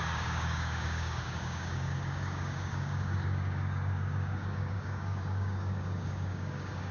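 Steady low motor-vehicle engine hum with road traffic noise; the sound drops out completely for a split second at the very start.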